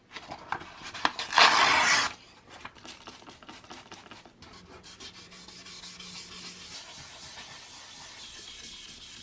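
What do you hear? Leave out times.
Sandpaper rubbed by hand over the cured epoxy resin end of a wooden spirit level: a continuous gritty rasping in quick strokes, with a few short pauses. This is the rough cast resin being sanded smooth ahead of polishing.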